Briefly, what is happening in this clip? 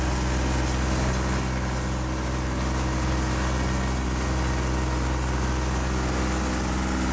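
Small fishing boat's engine running steadily while under way, an even low drone with no change in speed.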